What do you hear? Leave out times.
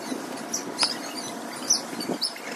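Small birds chirping.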